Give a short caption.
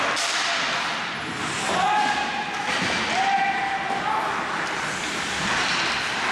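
Ice hockey game in an indoor rink: a steady wash of skates and play on the ice.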